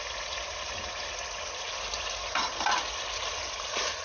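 Tinda (round gourd) curry sizzling steadily in a metal pot over a wood fire, with two sharp knocks of a utensil against the pot about two and a half seconds in.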